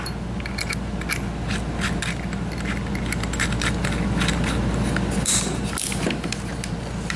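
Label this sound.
drill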